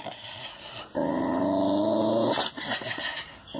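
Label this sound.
dog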